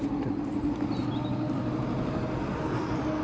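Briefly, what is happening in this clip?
Road traffic on a busy main road: cars and buses driving past in a steady rush of tyre and engine noise.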